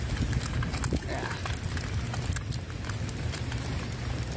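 Strong wind buffeting the microphone as a steady low rumble, with scattered sharp clicks and crackles over it.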